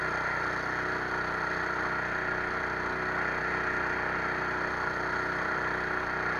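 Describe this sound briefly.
A 15 hp Kopukka 500 longtail boat motor running steadily at an even pitch, pushing an inflatable boat along under way.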